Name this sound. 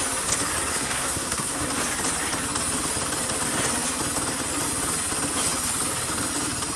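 concrete mixer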